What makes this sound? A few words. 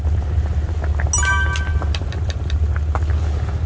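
metal clink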